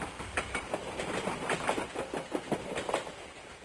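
Train running on rails: a steady rumble with irregular sharp clicks of the wheels over rail joints, fading out near the end.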